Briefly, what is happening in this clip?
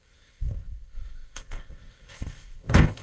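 Rustling and knocking from someone moving about in a combine harvester's cab with the engine not yet started.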